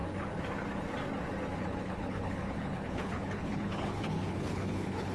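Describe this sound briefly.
Heavy diesel engine running steadily at idle.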